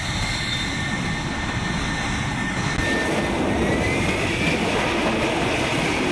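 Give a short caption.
F-35B Lightning II jet engine running loudly at high power as the STOVL fighter, lift-fan doors open, makes its take-off roll.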